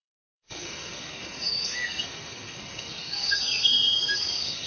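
Jungle ambience: birds chirping and whistling over a steady hiss of insects, starting about two-thirds of a second in and growing louder around the middle.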